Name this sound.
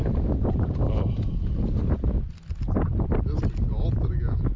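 wind noise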